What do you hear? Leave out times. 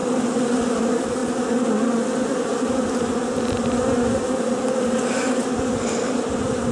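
Honeybees from a freshly shaken-out package buzzing in a steady, even drone.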